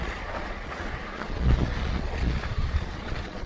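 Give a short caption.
Mountain bike riding down a dirt trail, heard through an action camera's microphone: a steady rumble of wind on the microphone and tyres on the ground, with the bike's chain and frame rattling and clicking over bumps.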